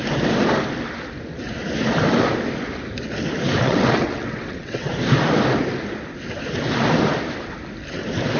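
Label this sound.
waves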